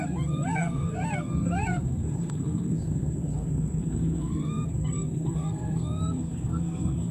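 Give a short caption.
Baby monkey crying.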